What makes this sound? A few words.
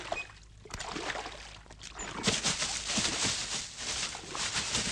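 water splashing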